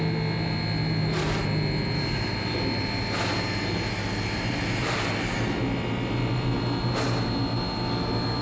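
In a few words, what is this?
steam locomotive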